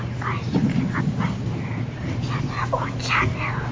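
Children whispering and murmuring quietly over a steady low hum.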